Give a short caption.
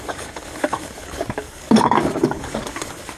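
Empty glass bottles and aluminium cans clinking and rattling against each other as gloved hands dig through a recycling bin full of them, with plastic bags rustling.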